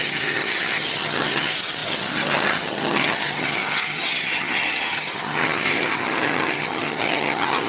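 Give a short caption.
Racing ATV (quad) engines on a motocross track, several machines revving up and down as they accelerate and back off, the pitch rising and falling again and again.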